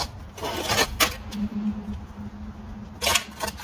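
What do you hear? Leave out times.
Repeated rasping scrapes in irregular clusters of quick strokes, with no engine running.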